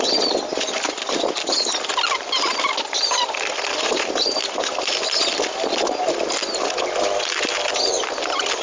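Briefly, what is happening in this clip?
Dry sticks and twigs being stuffed into woven plastic sacks: constant rustling and scraping with frequent sharp snaps and cracks, and short high-pitched chirps scattered throughout.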